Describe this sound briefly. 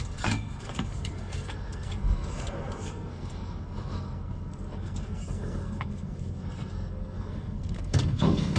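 Metal trampoline-frame tubes clanking and clinking against each other as they are handled and loaded, with short ringing tones.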